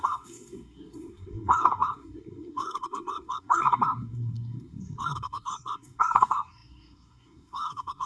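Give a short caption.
Zebra dove (perkutut) cooing.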